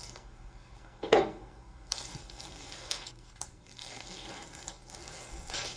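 Utility knife trimming double-sided tape on a table saw fence, with the tape and its backing scratching and crinkling. A sharp click about a second in is the loudest sound.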